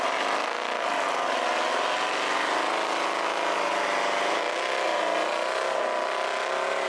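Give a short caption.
High-horsepower rock bouncer buggy's engine revving hard under load as it climbs a rock ledge, its pitch rising and falling with the throttle.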